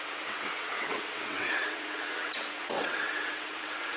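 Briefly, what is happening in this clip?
Workshop handling noises.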